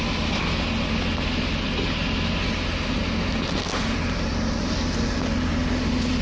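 A heavy machine's engine running steadily with a low hum, with a few light knocks, the strongest about three and a half seconds in.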